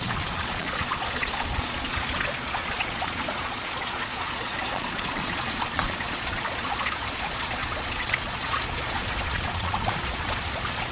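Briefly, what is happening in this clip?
Heavy thunderstorm rain falling steadily: a dense, even hiss full of small splashes and drips.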